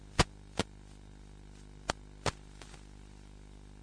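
Sharp clicks in two pairs, each click about 0.4 s after the first, over a faint steady electrical hum, heard in the audio carried by an analog FPV video link. There is no motor or wind sound.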